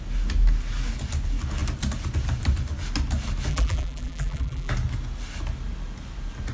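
Typing: irregular light key clicks, several in quick runs with short pauses between, over a steady low hum.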